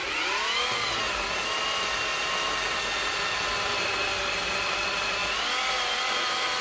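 Battery-powered chainsaw, its chain mounted the right way round, spinning up and cutting into a tree trunk: the motor whines up to speed within about a second, runs steadily in the wood, and winds down near the end.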